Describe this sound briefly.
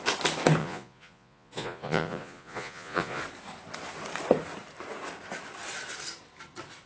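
Cardboard box being opened by hand: the flaps scrape and bend open, with rustling and a few light knocks coming in irregular bursts.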